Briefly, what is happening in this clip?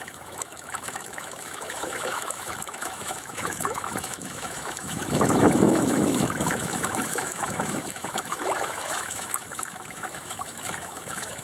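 Water gurgling and splashing along the hull of a 1988 Bauer 10 sailboat under way.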